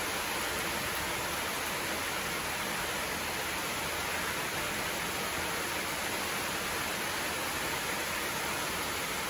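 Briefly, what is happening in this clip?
Heavy rain falling steadily, an even hiss with no change in strength.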